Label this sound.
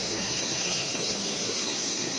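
welding machine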